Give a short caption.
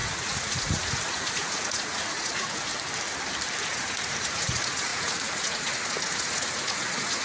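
Heavy rain falling steadily onto flooded ground and standing water, with scattered small drop ticks.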